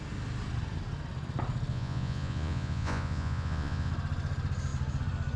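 A vehicle engine running at idle, a low, steady rumble that gets louder about one and a half seconds in, with a couple of sharp clicks.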